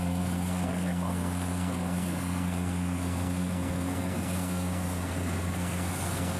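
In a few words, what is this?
combine harvester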